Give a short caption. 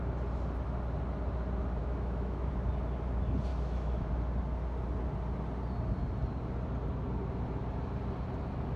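Steady low drone of heavy engines running at idle, without change.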